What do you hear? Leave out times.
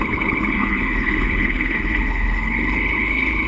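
Motorcycle engine running at road speed, its pitch rising and falling as the bike speeds up and slows through a series of curves.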